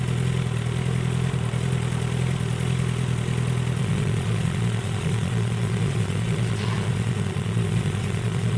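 Honda CBR1000RR (SC59) inline-four engine idling steadily through a TSR aftermarket muffler.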